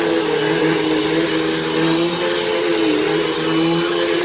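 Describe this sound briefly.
Hoover Elite Rewind upright vacuum cleaner running while vacuuming a rug: a continuous motor whine with rushing air, its pitch wavering slightly.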